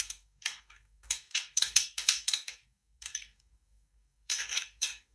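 A metal spoon scraping and clinking against a small glass dish and the mixing bowl as sour cream is scooped out: a quick run of clinks and scrapes, a pause, then a few more near the end.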